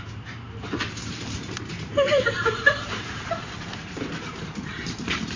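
Two small dogs, a black puppy and a small brown dog, playing: short pitched dog vocalisations about halfway through, among scuffling and rustling of the padded fabric under the puppy.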